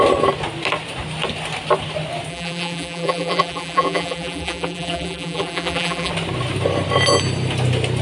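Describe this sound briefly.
Steel nut and spacer rings clinking and scraping as they are unscrewed and slid off a threaded spindle shaft, with a few sharp metallic clicks.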